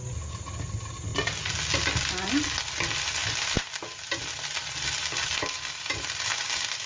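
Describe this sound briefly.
Carrots and broccoli sizzling in a stainless steel skillet.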